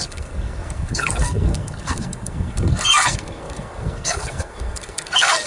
Swing Sound
Swinging on a park swing in the outdoors.
Outdoors, Park-swing, Squeak, Swing